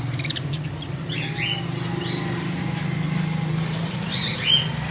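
Budgerigars chirping in short, scattered calls over a steady low hum.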